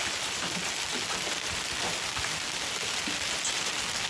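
Hail mixed with heavy rain falling on a street: a steady, dense patter with many small, sharp ticks scattered through it.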